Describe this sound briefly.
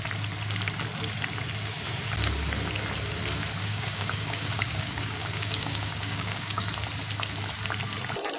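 Gram-flour pakoras deep-frying in hot oil: a steady sizzle full of small crackles.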